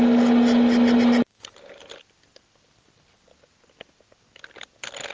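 Eastwood mini lathe running with a loud, steady hum that cuts off abruptly under one and a half seconds in. After that, faint crunching and scraping with small clicks as a threading die in a die wrench is worked by hand onto a plastic rod held in the chuck.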